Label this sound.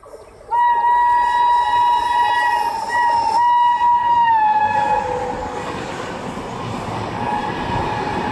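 train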